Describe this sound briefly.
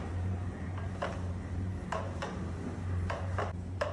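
Hand-held sticks knocking and clattering against a large aluminium tray and against each other as hot sugar syrup is pulled and folded for patisa, in irregular strokes, over a steady low hum.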